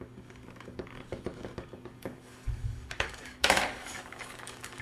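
Plastic LCD bezel of a Dell Latitude D420 laptop being pried off with a flathead screwdriver: a run of small plastic clicks and ticks, with one louder crackling snap about three and a half seconds in as a clip pops loose.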